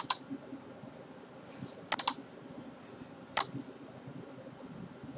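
Computer mouse clicking in three short bursts of two or three clicks each, spaced a second or two apart.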